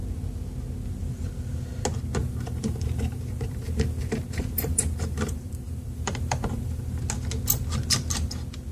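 Irregular light clicks and ticks of small screws and antenna parts being handled on the opened metal chassis of a Panasonic CF-Y5 Toughbook laptop. They begin about two seconds in and come in scattered clusters to the end.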